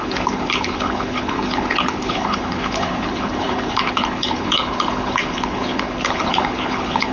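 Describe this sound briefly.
A spoon stirring a thin flour batter in a glass bowl.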